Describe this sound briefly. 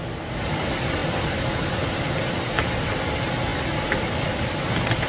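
A hand scraper scraping chemically softened old finish off a carved wooden trim piece.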